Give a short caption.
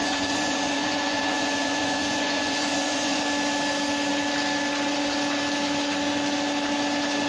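Numatic Henry vacuum cleaner running steadily, a constant motor whine over suction hiss, as its wand sucks up small paper pieces from a carpet. A few faint clicks come through.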